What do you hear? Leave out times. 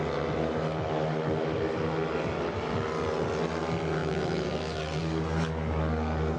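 Single-cylinder speedway motorcycle engines running hard round a dirt oval, the pitch rising and falling continuously as the bikes are revved.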